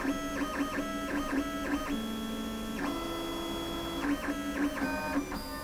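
LulzBot TAZ6 3D printer's stepper motors whining through a run of short moves, the pitch jumping with each move, as the toolhead wipes its nozzle back and forth on the felt wiper pad.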